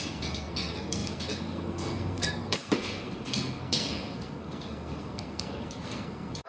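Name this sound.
rat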